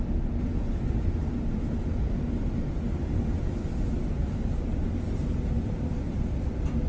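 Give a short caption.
Renfe series 470 electric multiple unit running at speed, heard from inside the passenger car: a steady low rumble with a faint steady hum.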